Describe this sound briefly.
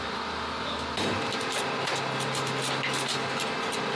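Metal tool cabinet drawers sliding open and shut and hand tools clinking as they are picked out.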